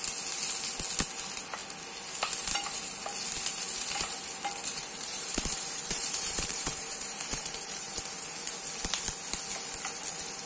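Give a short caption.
Sliced onion, carrot, green capsicum and cashews sizzling in oil in a non-stick frying pan, stirred and scraped with a wooden spatula in scattered light knocks.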